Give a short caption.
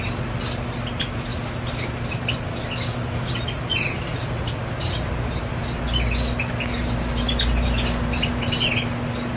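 European goldfinches twittering, a steady stream of many short, high chirps from several birds, over a steady low hum.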